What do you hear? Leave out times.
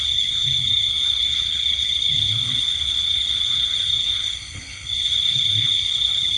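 Crickets singing at night.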